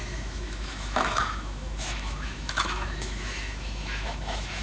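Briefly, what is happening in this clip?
Fingers handling and turning a small cardboard lighter box.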